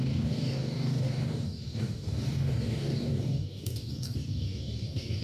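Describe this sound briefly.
An engine running with a steady low rumble, with a faint even hiss above it.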